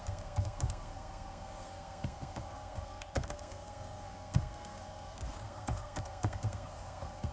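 Computer keyboard typing: irregular keystroke clicks, some louder than others, over a steady hum.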